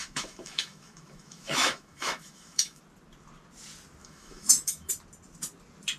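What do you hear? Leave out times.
Metal utensils and dishes clattering: irregular clinks and knocks against pots and plates.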